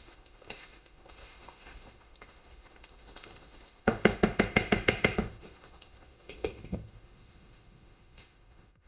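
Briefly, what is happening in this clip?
Wooden spatula stirring a simmering pork stew in a nonstick pan, scraping through the sauce.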